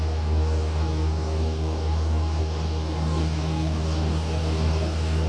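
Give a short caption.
Cessna light aircraft's piston engine and propeller droning steadily in cruise flight, heard inside the cabin with airflow noise. The drone's tone shifts abruptly a couple of times.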